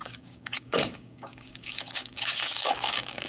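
Trading cards set down with two sharp taps, then a foil trading-card pack wrapper crinkling and tearing open for about a second and a half, near the end.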